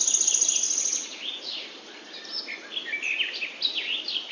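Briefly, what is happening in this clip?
Songbirds singing.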